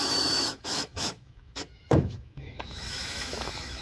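Cordless drill/driver running with a high whine, stopping just under a second in, followed by two short pulses and a sharp knock about two seconds in; the driver then runs again more quietly from about three seconds, working fasteners at the car's hood.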